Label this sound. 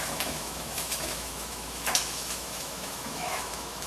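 frying garlic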